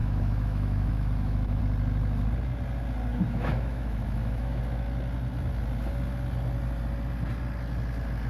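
Komatsu PC45 mini excavator's diesel engine running steadily, its note shifting about two seconds in, with a single knock about a second later.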